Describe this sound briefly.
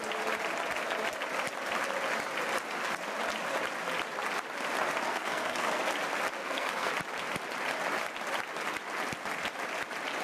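Large football stadium crowd applauding steadily, a dense unbroken clatter of clapping with voices mixed in.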